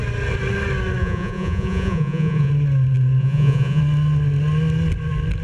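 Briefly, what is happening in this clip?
IAME X30 Junior 125cc two-stroke kart engine driving hard around a lap. Its pitch climbs steadily along the straights and falls sharply under braking for the corners, three big drops and a few smaller dips.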